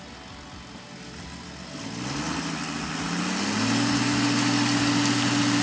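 Pecan tree shaker's engine running low, then revving up about two seconds in, its pitch rising for a couple of seconds before holding steady and loud as the shaker head works the trunk to shake the pecans down.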